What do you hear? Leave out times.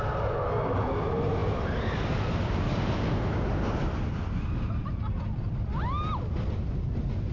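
Roller coaster ride: a steady heavy rumble of wind and the train running on the track, with riders screaming in long rising-and-falling cries several times, the last one short.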